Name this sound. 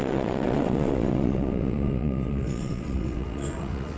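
whoosh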